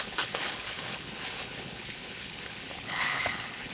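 Food sizzling in hot pans on a stovetop: a steady hiss with scattered crackles and pops. A brief high tone sounds about three seconds in.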